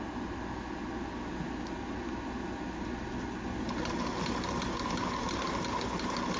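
1969 Viking sewing machine's electric motor running to wind a bobbin. About three and a half seconds in it picks up and gets louder, with a steady whine and rapid, even clicking.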